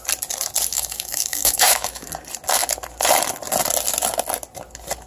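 Foil wrapper of a 2017 Certified football card pack being torn open and crinkled by hand: a dense run of crackling rips, loudest about one and a half and three seconds in, stopping about four and a half seconds in.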